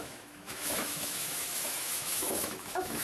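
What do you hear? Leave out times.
A cardboard retail box being handled and opened, with its white polystyrene foam insert slid out: irregular rustling, scraping and knocks.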